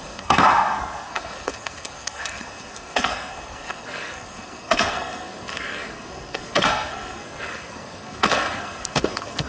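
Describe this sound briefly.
Axe chopping into the block of a springboard-chop pole.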